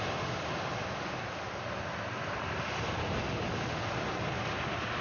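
Sea surf: a steady rush of waves washing on the shore.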